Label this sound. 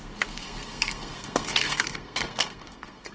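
hand tools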